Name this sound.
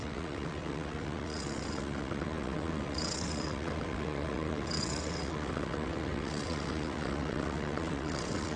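cat purr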